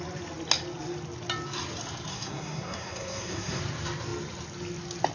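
Palak gosht (spinach and meat curry) bubbling and sizzling in an aluminium pot as it is stirred and served. A metal spoon clinks sharply against the pot twice, about half a second in and near the end.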